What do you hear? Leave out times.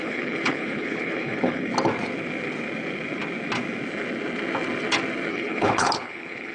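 Formed zinc sheet flashing pieces being handled and slotted together.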